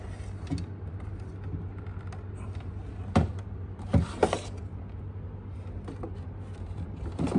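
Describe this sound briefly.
Plastic TP-Link router casing being handled and tilted by hand: scattered knocks, clicks and rubbing in three clusters.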